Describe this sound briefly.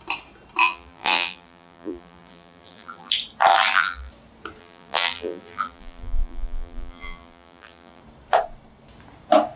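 Silicone spatula mixing cream cheese in a glass bowl: scattered soft scrapes, squishes and light clicks against the glass.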